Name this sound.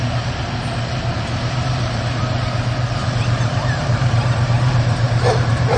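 locomotive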